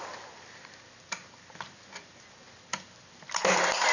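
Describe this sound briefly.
Pin nailer driving pin nails to anchor a glued strip of bent lamination against a curved skirt board.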